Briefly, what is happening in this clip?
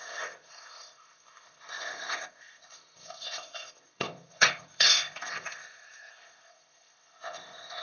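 Height gauge scribe scratching lines into the layout fluid on a steel knife blank, the gauge sliding over a granite surface plate: a series of scraping strokes with short pauses between them.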